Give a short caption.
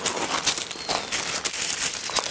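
Loose gravel crunching and skittering under two puppies' paws as they scuffle, with a few short high squeaks that fall in pitch.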